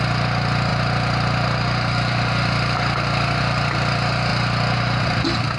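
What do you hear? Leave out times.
9 hp petrol engine of a Kellfri towable backhoe running steadily while it drives the hydraulic digging arm.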